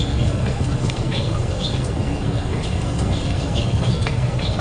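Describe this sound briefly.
Water trickling and splashing from cup to cup of a tiered metal leaf fountain, over a low steady hum, with many short high bird chirps.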